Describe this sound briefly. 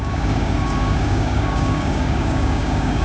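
Skid-steer loader engine running steadily, with its reversing alarm beeping repeatedly.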